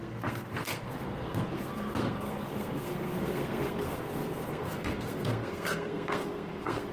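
Plastic bench scraper cutting down through dough onto a wooden tabletop, with the dough pieces being set down. It gives scattered short taps: the sharpest comes about one and a half seconds in, and a quicker run of them follows in the last few seconds.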